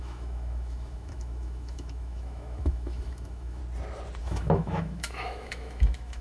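Small metal parts clicking and scraping as a Marlin 1895's coiled hammer spring and spring plate are compressed by hand and worked into place. A louder metallic clack comes near four and a half seconds in, then a dull thump about a second later.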